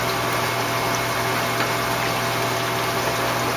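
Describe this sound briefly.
Aquarium sump running: steady bubbling as air rises from the algae scrubber's sliced airline, with water movement and a steady low hum from the pumps.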